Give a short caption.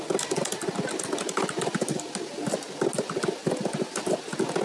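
Typing on a computer keyboard.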